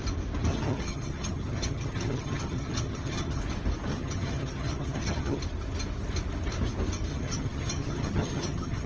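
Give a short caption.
Steam locomotive under way, heard from its footplate: a loud, steady rumble with a dense clatter of wheels on the rails.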